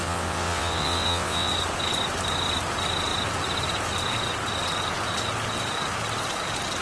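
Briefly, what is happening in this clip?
Heavy rain falling steadily on vegetation and ground.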